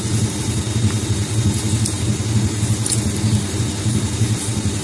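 A steady low mechanical rumble, like an engine or motor running nearby, with a few faint ticks over it.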